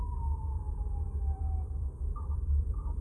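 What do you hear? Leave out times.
Low, steady engine rumble of cars idling in traffic, heard from inside a car's cabin.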